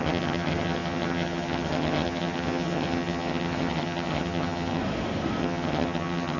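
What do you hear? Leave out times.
Boeing 777-300ER's GE90 turbofan engines running at taxi power.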